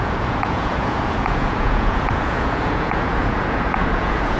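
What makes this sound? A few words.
ticking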